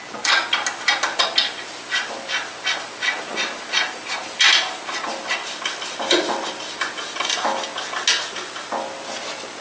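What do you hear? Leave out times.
Screwdriver and screws working against an aluminum band saw blade guard as it is screwed on: irregular clicks and metallic taps.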